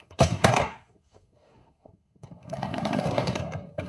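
Wooden toy pieces clatter loudly twice about half a second in, then, from about two and a half seconds in, a wooden toy train engine rattles steadily as it is pushed by hand along wooden track.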